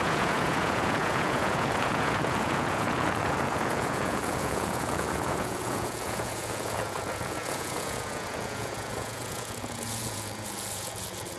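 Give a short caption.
Motorcycle riding along a road.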